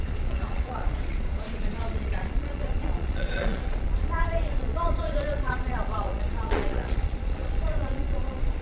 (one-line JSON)
{"title": "Běixīn Rd, Xindian District - McDonald's meal counter", "date": "2012-11-07 09:06:00", "latitude": "24.97", "longitude": "121.54", "altitude": "27", "timezone": "Asia/Taipei"}